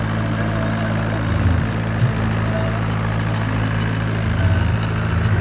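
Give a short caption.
Tractor's diesel engine running steadily with a low, even drone.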